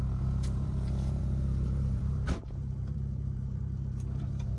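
Car engine idling steadily, heard from inside the cabin, with the passenger door slamming shut about two and a half seconds in.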